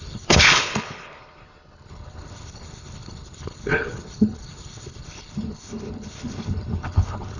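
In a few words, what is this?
gunshot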